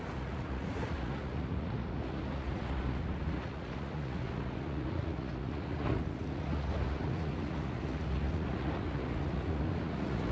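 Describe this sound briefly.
Powerboat engines running past at speed over choppy water, with wave wash and wind buffeting the microphone.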